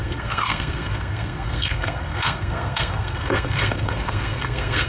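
A few light, sharp clicks and taps, scattered and irregular, from small objects being handled, over a faint low hum.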